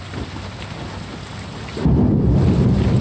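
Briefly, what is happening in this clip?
Heavy rain falling steadily, with two sudden loud claps of thunder.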